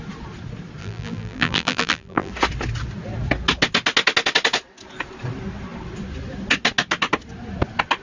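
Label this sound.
wood chisel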